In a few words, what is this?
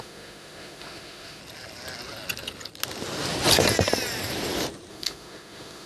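water splash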